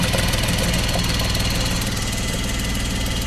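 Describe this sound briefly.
Ashok Leyland Dost CNG engine running steadily with its oil filler cap off.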